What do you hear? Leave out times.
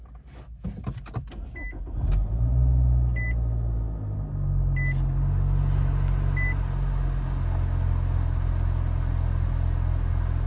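Nissan Altima 2.5L four-cylinder engine starting at push-button start: a few clicks.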